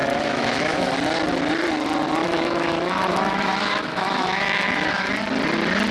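Autocross race car engines revving through dirt-track bends, their pitch rising and falling as the drivers work the throttle.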